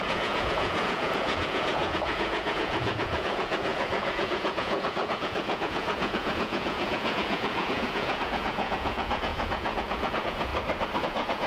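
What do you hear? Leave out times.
Train of vintage wooden-bodied coaches rolling past behind a steam locomotive, its wheels clicking rapidly over the rail joints.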